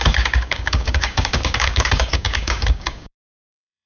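Typing on a computer keyboard: a quick, irregular run of key clicks that stops abruptly after about three seconds.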